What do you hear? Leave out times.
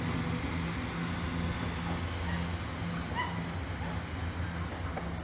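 Northern class 170 Turbostar diesel multiple unit's underfloor diesel engines drumming as the train moves off and away along the line.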